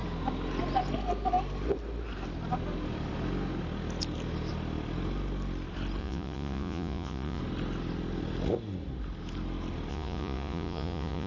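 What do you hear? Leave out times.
Sport motorcycle's engine running steadily at low speed under the rider.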